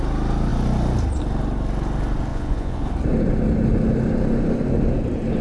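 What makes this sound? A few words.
motorcycle engine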